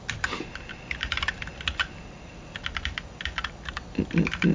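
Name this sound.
keyboard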